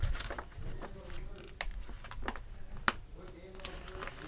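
Paper pages of a handmade junk journal being handled and turned, with soft rustles and a few sharp taps and clicks.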